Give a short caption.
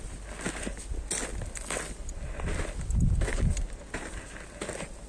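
Footsteps on dry, crusted clay and loose grit: a steady run of small scuffs and crunches as someone walks, faint overall.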